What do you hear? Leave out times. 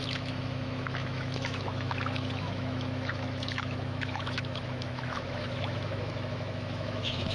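Kayak paddles dipping and splashing in the river several times, over the steady hum of a motorboat engine running nearby.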